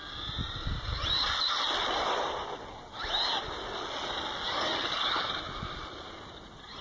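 Traxxas Slash 4x4 radio-controlled truck running on asphalt. Its electric motor whines up in pitch in short bursts of throttle, loudest a couple of seconds in, over a rushing noise from the tyres and drivetrain.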